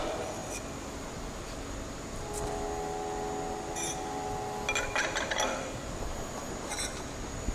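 Steel trowel scraping and clinking against a metal Vicat mould as cement paste is scraped out of it. A few sharp clicks and scrapes come about halfway through, and again near the end, over steady room noise.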